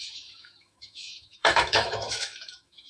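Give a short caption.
Tools and small objects clattering on a workbench while a balsa dowel is handled.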